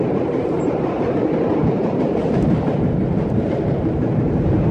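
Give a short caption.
Vintage R1-9 subway train running through a tunnel, heard from inside the front car: a steady rumble of wheels on rail.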